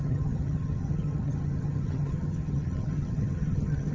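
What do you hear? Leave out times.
Wind buffeting the microphone as a low, uneven rumble.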